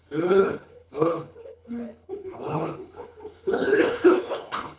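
A man coughing and gagging in several loud outbursts, retching at the stench of fermented fish, with laughter mixed in. The loudest outburst comes about four seconds in.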